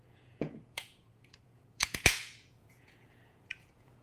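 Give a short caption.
Sharp clicks and snaps as a Peak Design Travel Tripod's carbon fiber leg sections are fitted back together.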